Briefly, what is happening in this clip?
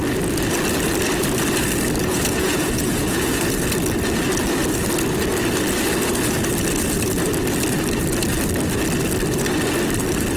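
Steady, loud rushing roar of tornado winds over the camera probe.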